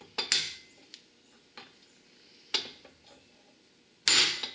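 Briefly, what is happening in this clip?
Hammer striking a new U-joint bearing cap and the steel axle yoke clamped in a bench vise, tapping the cap down so its C-clip seats in the groove. Sharp metallic blows come in quick runs with pauses between.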